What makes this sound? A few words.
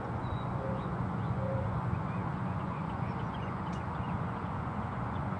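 birds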